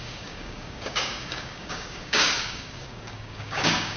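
Handling noise as a handheld camera moves around an engine bay: three brief rustling scrapes, the loudest about halfway through, over a faint low hum.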